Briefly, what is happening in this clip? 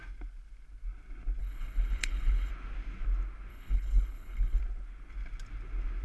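Wind rumbling on a helmet camera's microphone as a bicycle rides a dirt forest trail, with the rattle and crunch of the bike over rough, leaf-covered ground.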